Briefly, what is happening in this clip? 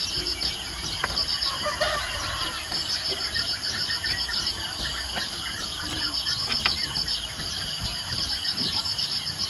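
Insects chirping in repeated pulsing trains, with a few light knocks from bamboo poles being handled.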